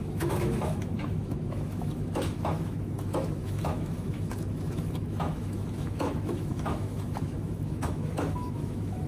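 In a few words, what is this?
dishes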